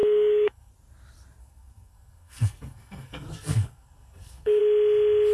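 Telephone ringback tone heard over the line: a steady tone lasting about a second, sounding twice about four seconds apart, as a call rings on the other end without being picked up.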